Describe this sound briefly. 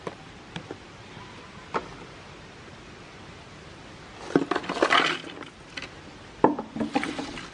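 Hands handling a plastic food tub and putting fried pastry pieces onto a plate: scattered knocks, rustles and clatters.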